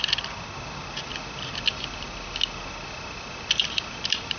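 Light, scattered clicks and ticks of a small die-cast toy car being turned over in the fingers, a quick cluster just at the start and a few more near the end.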